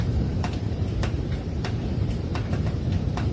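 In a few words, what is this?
ductwork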